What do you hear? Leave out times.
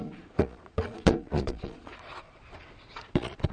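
Handling noise at a sewing machine: fabric rustling and scattered clicks and taps as a stitched test piece is freed from under the presser foot and handled.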